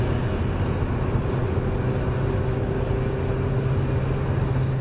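Steady engine and tyre drone of a car cruising on a highway, heard from inside the cabin, with a constant low hum and road noise.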